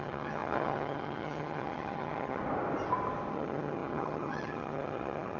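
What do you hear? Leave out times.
Airbus A350-900's Rolls-Royce Trent XWB engines at taxi power: a steady jet rumble with a steady whine running through it, and a few short high chirps over it.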